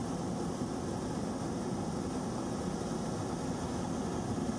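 Hot air balloon's propane burner firing a long blast, a loud steady roar.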